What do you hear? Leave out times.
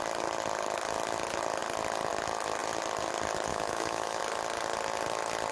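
A 1946 Fleetwind .60 spark-ignition model engine runs on a test stand during running-in of the restored engine.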